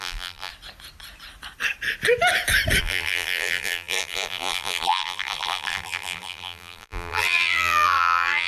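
Domestic cat yowling: one long, wavering wail that falls and rises in pitch, lasting about two seconds and starting suddenly near the end. Before it, a person laughing.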